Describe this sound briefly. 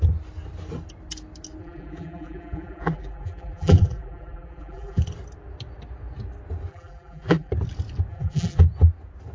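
Small metal clicks, taps and rattles as a wire ring terminal and a hand tool are worked at a car battery's terminal post, with a few louder knocks.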